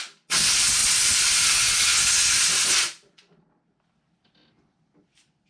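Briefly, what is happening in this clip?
Compressed-air blow gun on an air compressor hose, blasting dust and dirt off a pistol in bursts. Clicks and clatter of the hose fitting being handled come first.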